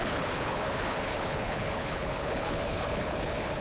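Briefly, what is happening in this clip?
Small multirotor drone's electric motors and propellers whining steadily in flight, over a steady rushing noise.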